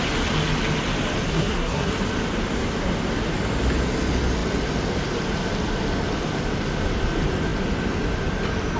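Steady city street traffic noise, cars running on wet roads. The low rumble swells about three and a half seconds in as a car moves close by.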